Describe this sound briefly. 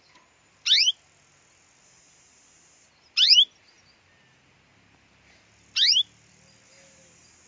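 Canary giving sharp single call notes, each a quick high note dropping in pitch.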